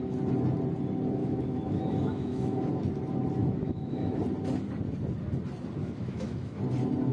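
Electric MEMU train moving slowly along a platform: the steady hum of its electric equipment, with a few sharp clacks from the wheels. The hum dips briefly near the end, then comes back.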